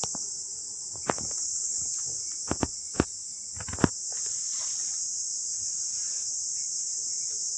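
Steady, high-pitched drone of insects calling, with a few sharp clicks and taps in the first half.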